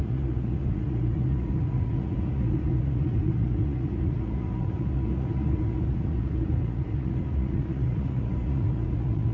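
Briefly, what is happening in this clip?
Cabin noise of a Boeing 747-400 climbing after takeoff, heard from a window seat over the wing: the General Electric CF6-80C2 turbofans and the airflow make a deep, steady rumble. A few faint steady tones hum above it.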